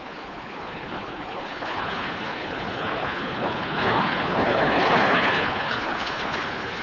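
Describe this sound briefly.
Boeing 737-800 landing: its twin CFM56 turbofans run with a steady rushing noise that swells into several loud surges during the rollout after touchdown.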